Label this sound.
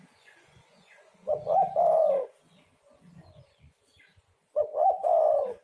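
dove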